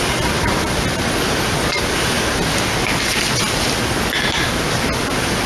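A handful of faint, scattered clicks and taps from a silicone spatula knocking against a glass mixing bowl and a handheld infrared thermometer being picked up, over low room hiss.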